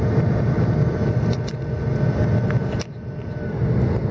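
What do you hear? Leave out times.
Steady rumble of engine and airflow noise inside a jet airliner cabin during descent toward landing.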